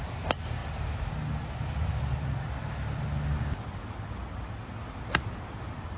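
Two golf shots: a driver striking the ball off the tee with a sharp click about half a second in, and an iron striking the ball from the fairway with another sharp click near the end. A steady low rumble runs underneath.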